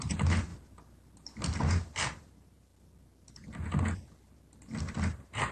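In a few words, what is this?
computer keyboard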